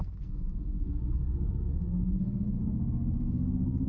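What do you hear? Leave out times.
Mercedes-Benz EQS 580 electric car under way at speed: a steady road and tyre rumble.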